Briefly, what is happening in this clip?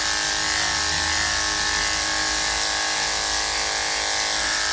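Corded electric dog-grooming clippers running steadily with a constant buzzing hum as they shave the coat on a small Yorkshire Terrier cross's hind leg and rear.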